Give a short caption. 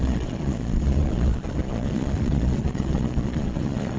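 Military helicopter hovering low, its main rotor beating in a fast, steady chop over the turbine noise.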